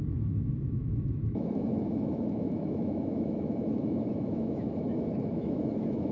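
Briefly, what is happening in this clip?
Boeing 737-900 cabin noise at a window seat during the climb after takeoff: steady jet engine and airflow noise.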